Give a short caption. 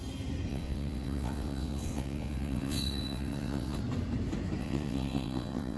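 Double-stack intermodal container cars rolling past at speed, their steel wheels rumbling steadily on the rails.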